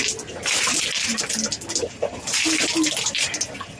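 A person forcefully blowing and hawking to clear the nose and throat over a sink: harsh, breathy blasts about a second long, two in a row.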